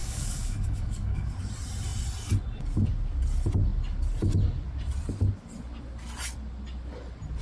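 Bristle paintbrush stroking paint onto an MDF board, a rubbing sound, with several low thumps about two and a half to five and a half seconds in.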